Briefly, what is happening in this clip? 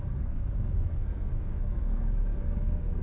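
A 2019 Hyundai Creta's diesel engine and its tyres on the road, heard from inside the cabin while driving: a steady low rumble.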